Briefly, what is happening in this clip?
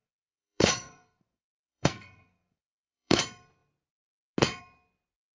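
A metal gate struck by someone jumping onto it.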